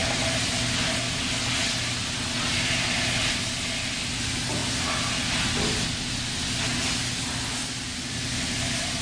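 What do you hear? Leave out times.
Steady hiss of a machine shop's background noise over a low steady hum.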